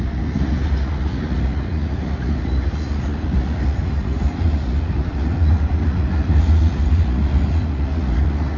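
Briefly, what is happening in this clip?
Freight cars of a long manifest freight train rolling steadily past.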